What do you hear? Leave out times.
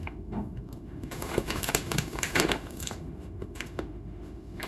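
Large plastic pouches of powdered curry and sauce mix crinkling and rustling as they are picked up and handled, in several irregular bursts.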